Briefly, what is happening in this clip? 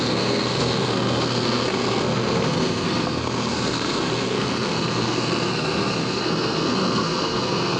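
Handheld gas-cartridge blowtorch burning with a steady, unbroken hiss.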